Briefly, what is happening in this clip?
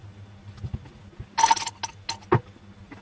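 Metal utensil scraping and clinking in a small glass jar of pesto as it is scooped out.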